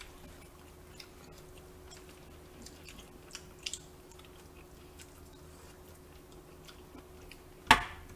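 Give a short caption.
People eating at the table: quiet chewing and small mouth clicks.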